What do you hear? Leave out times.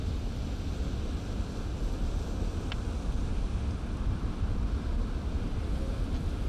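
Wind buffeting the microphone, a steady low rumble, over the rush of water where the river meets the sea.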